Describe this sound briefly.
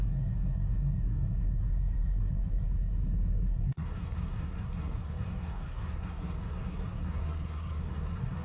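Small-block V8 engine of a 1991 Chevy S-10 pickup running steadily, heard from inside the cab in several short clips with hard cuts between them. The last clip is the loudest, a highway cruise.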